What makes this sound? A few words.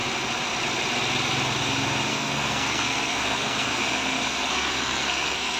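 truck engine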